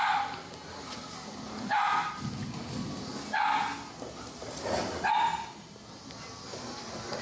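A dog barking: four loud single barks spaced about a second and a half apart.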